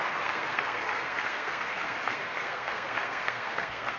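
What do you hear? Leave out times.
Audience applauding the standing award recipients, many hands clapping at once and slowly dying down.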